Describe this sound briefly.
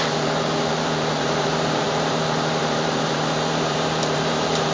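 Wood chipper's engine running steadily while pine branches are fed through.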